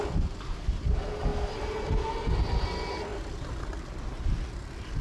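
Steady whine of a BiciMAD electric rental bike's assist motor while riding, with uneven low buffeting of wind on the microphone.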